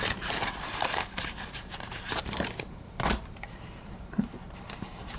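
Paper banknotes and paper cash envelopes being handled: soft rustling and small flicks as bills are counted out and slipped into envelopes, with one sharper snap of paper a little over three seconds in, then quieter handling.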